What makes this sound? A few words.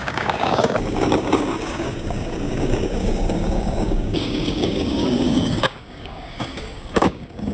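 skateboard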